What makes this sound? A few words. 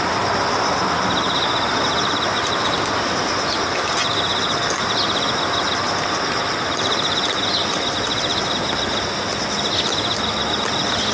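insects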